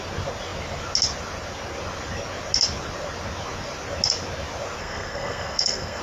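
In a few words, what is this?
computer mouse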